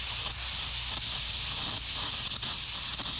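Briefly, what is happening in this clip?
Air carbon arc gouging: the carbon rod's arc crackling and sputtering under a continuous hiss of compressed air as it blows molten steel out of the trailer tongue's welds, with a steady low hum underneath.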